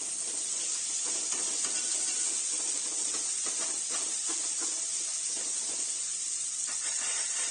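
Sliced onions, green chillies and whole spices sizzling steadily in hot oil in an aluminium pot while a metal ladle stirs and scrapes against the pot, the onions frying down to soften.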